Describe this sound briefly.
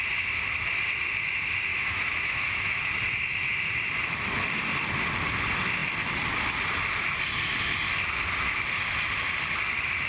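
Steady, loud rush of freefall wind over a skydiver's camera microphone.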